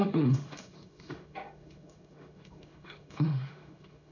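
Close-up mouth sounds of a person chewing chicken wing meat: faint, soft clicks and smacks. Two brief vocal sounds come without words, one at the start and one about three seconds in.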